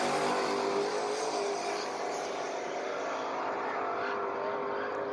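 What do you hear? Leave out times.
G-body drag car launching from the starting line and running at full throttle down the strip. The engine sound holds loud throughout.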